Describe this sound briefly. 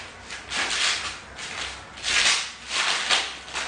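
Border collie puppy tearing and shaking glossy magazine and newspaper pages with its teeth and paws.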